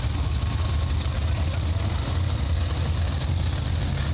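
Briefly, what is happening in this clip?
Monster truck engines running at low speed, a steady low-pitched drone.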